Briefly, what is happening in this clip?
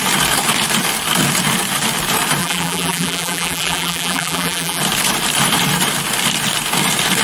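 Steady rain falling on a car: a dense patter of individual drop taps over an even hiss.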